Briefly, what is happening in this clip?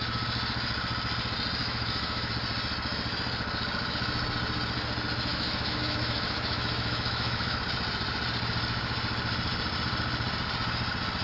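Gas-engine pressure washer running steadily, with the hiss of its spray.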